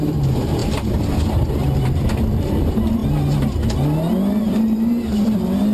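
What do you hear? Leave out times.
Rally car engine heard from inside the cockpit, driven hard: the revs climb and drop over and over through gear changes and lifts. A few sharp knocks come through the body along the way.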